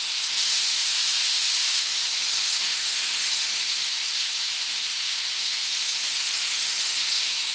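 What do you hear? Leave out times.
Small new potatoes frying in oil in a skillet, a steady sizzle.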